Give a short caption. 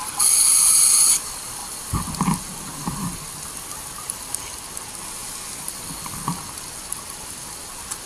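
Underwater recording of a scuba diver breathing through a regulator.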